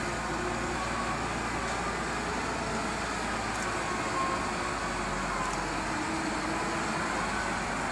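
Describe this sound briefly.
XIAJIN XJ968-23 block handler's diesel engine running as the machine drives closer with a stone block on its forks. The engine grows steadily louder and its note wavers slightly.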